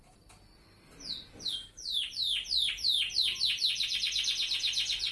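Recessive white canary singing: a run of down-slurred whistled notes, starting about a second in, that quicken into a fast, even trill and stop abruptly near the end.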